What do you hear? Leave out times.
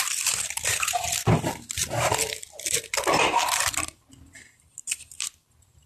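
Small folded paper pieces rustling and crinkling as a hand scoops them up off a table and handles them in the palm, in uneven bursts.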